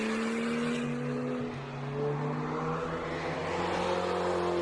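Ferrari supercar's engine running at steady revs as the car drives along a race track, the pitch rising a little near the end.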